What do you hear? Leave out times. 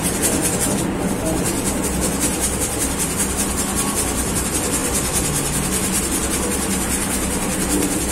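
Park Avenue shaving brush scrubbing Gillette shaving gel into a lather on a bearded face, a rapid, continuous scratchy brushing.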